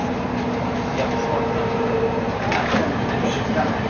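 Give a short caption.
Interior of a Volvo 7000 city bus under way.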